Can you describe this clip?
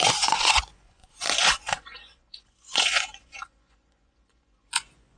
Sound effects > Human sounds and actions
Comiendo manzana/biting into an apple
Una captura cercana de una persona mordiendo una manzana. A close-up shot of a person biting into an apple
manzana, Apple, bite, comiendo, fruit